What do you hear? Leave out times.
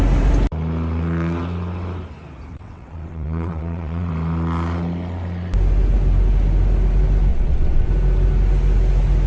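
Steady low rumble of a semi truck moving down the highway, engine and road noise heard inside the cab.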